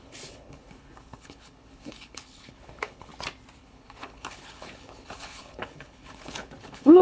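Light handling noise, scattered rustles and clicks of hands moving a small card or paper, then near the end a short, loud, voice-like cry that rises and falls in pitch.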